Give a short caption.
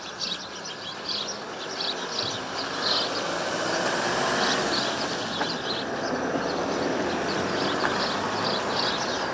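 Outdoor ambience of many small birds chirping busily.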